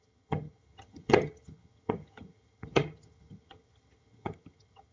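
Irregular sharp knocks and clicks as a plastic low-voltage old-work bracket is set into a drywall cutout and its clamp screws are turned with a Phillips screwdriver, swinging its ears out to grip the sheetrock. The loudest knock comes about a second in.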